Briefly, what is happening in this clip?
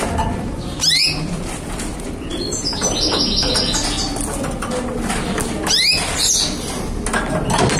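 Small cage finches chirping: three sharp calls that sweep down in pitch and two runs of rapid, high repeated chirps.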